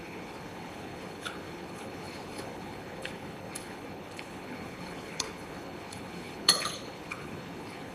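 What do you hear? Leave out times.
Metal spoon and fork clinking against glass bowls and a plate while eating.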